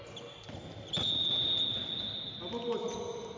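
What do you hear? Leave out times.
A handball bouncing and striking the floor of a large, echoing sports hall, amid players' voices.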